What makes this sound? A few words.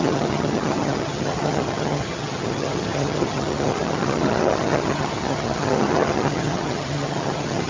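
rain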